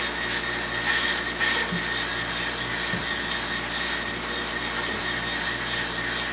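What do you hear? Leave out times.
Small bench milling machine's spindle motor running steadily while a 0.1865 in reamer is fed into a drilled hole in a steel crank-disc blank, with intermittent scraping from the reamer cutting.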